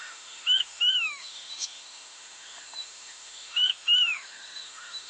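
King quail calling twice, about three seconds apart: each call is a short high note followed by a longer whistled note that rises briefly and falls away. A faint steady hiss lies under the calls.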